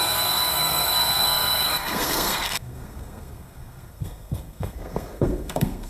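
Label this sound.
heat gun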